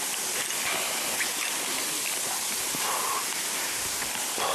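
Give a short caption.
Waterfall water rushing and spattering close to the microphone, with frequent short knocks and taps running through it.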